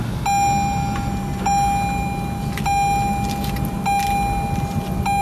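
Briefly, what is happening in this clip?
Toyota Prius dashboard chime as the hybrid system is switched on by push-button: a short beep.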